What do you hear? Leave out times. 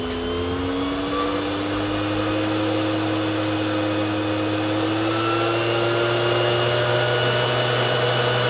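500W air-cooled DC spindle motor running free, its whine rising in pitch in several steps and growing louder as its driver's speed knob is turned up to full output.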